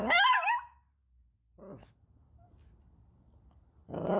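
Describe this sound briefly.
Two small dogs, a miniature schnauzer and a chihuahua, 'talking' back and forth: short growly barks and yips with sliding pitch, in bursts separated by pauses.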